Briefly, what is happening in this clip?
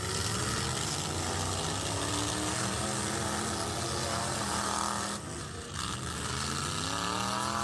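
Several demolition-derby pickup truck engines revving hard and dropping back, again and again, in overlapping rising and falling sweeps. They are loud throughout.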